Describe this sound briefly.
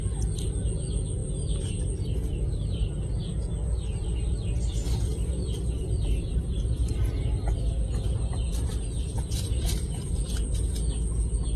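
Birds chirping in many short, quick, high calls over a steady low rumble, with a thin high whine that comes and goes.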